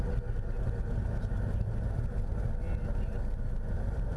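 Piper PA-28 Warrior III's four-cylinder Lycoming engine and propeller running steadily, heard from inside the cockpit as the plane rolls along the runway.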